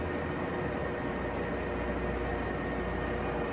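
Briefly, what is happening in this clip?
Sharpe 1880CL gap bed engine lathe running under power, its carriage driven along the lead screw on the engaged half nut: a steady hum of the gear train with a few steady tones over it.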